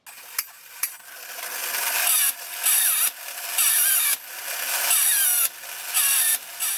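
A cymbal-clapping chimp toy going off: two sharp clicks, then a run of loud bursts about a second apart. Each burst has the clash of its small brass cymbals and a wavering squeal, and it stops suddenly near the end.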